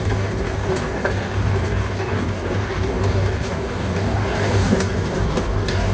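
Meat broth simmering around spaghetti in a stainless steel pan: a steady, faint bubbling over a low hum. A few light clicks near the end come from a utensil stirring in the pan.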